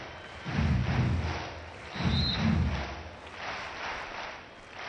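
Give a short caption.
Stadium crowd at a beach volleyball match.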